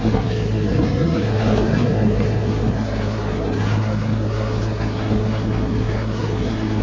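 Outboard motor running at a steady speed, pushing a small wooden boat across a lake, with water washing along the hull.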